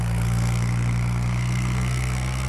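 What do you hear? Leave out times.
Antique farm tractor engine running under load, pulling a weight-transfer sled at a tractor pull. It holds a steady, even speed.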